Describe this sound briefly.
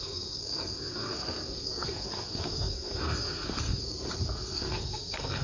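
Steady high-pitched insect chorus, with footsteps along a path.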